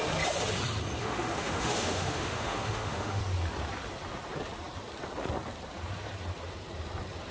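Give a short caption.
Subaru WRX STI's turbocharged boxer engine running under way, its note rising several times as it revs up, under steady wind and road noise on a microphone mounted low at the front bumper.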